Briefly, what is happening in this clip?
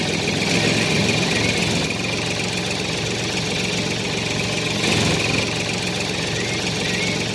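Short bird chirps and a few sharp clicks.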